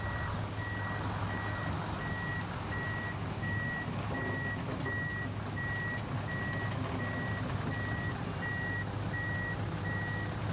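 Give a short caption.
Heavy machine's reversing alarm beeping at one high pitch in a steady, regular rhythm over the continuous running engines of earthmoving machinery.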